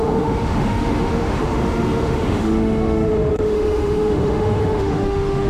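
BMW S1000RR inline-four engine cruising at highway speed under a heavy rush of wind noise. Its pitch holds steady, drifting slightly lower, and drops a step about four and a half seconds in.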